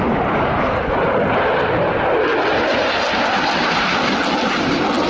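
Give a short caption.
Twin-engine delta-wing canard fighter jet flying a display manoeuvre overhead, its engines giving a loud, steady jet roar.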